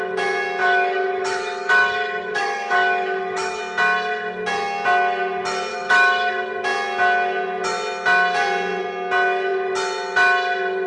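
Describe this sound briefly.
Church bells ringing a death knell (glas), heard from inside the belfry: the large swinging bell, Charlotte-Catherine, accompanies two smaller bells that are tolled in alternation.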